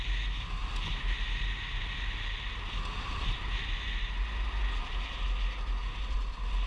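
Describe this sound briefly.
Racing kart's engine running hard at high revs, heard from an onboard camera, over a constant heavy low rumble.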